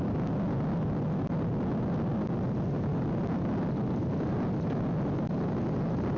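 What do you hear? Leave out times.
Loud, steady rushing noise of wind buffeting a camcorder microphone aboard a moving boat, with no distinct pitch.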